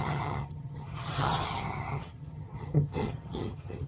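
Soft breathy noises while plastic toy animal figures are moved about on a carpet, with a single low thump about three seconds in.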